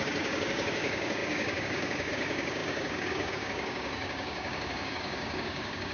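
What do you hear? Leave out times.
Tractor engine running while it drives a side-mounted lavender harvester through the rows, a steady mechanical din.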